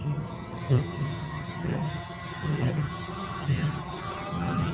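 Gas-engined radio-controlled race boats running flat out, their engines a steady high whine that climbs slowly in pitch. A low thump repeats about once a second underneath.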